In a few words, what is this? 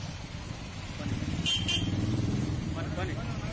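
motorcycle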